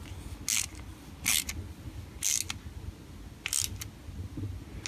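Small socket ratchet tightening the nut on a carburettor fuel valve: five short clicking rasps about a second apart, one per ratchet stroke.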